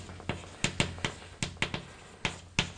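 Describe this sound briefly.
Chalk on a blackboard while writing.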